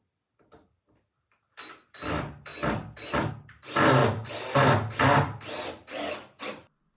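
Cordless drill driving screws into the wooden door frame overhead, run in about ten short bursts over five seconds, starting about one and a half seconds in.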